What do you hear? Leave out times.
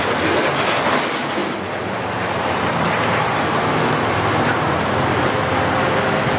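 Demolition excavators tearing down a building: diesel engines and hydraulics running steadily under a continuous din of concrete and debris crashing, grinding and scraping.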